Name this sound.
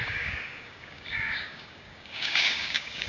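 bird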